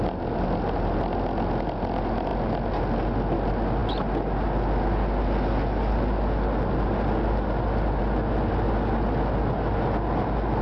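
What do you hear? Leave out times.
Steady car cabin noise while driving on a wet road: engine, tyre and road noise under a deep rumble, with a few short clicks.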